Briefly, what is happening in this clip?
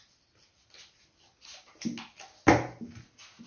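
Small scissors snipping paper a few times.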